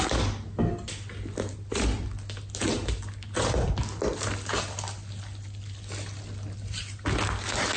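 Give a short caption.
Hands squeezing, poking and stretching a large glossy slime, giving sticky squelches and crackling pops.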